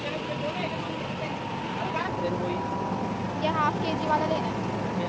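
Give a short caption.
Shopping trolley rolling over a tiled supermarket floor, a steady low rumble under a constant hum.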